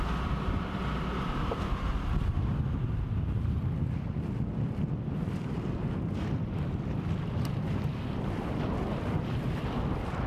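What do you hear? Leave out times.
Loud, steady wind buffeting the microphone on a sailboat under way, with water washing past the hull.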